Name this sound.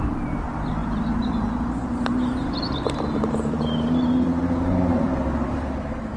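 golf putt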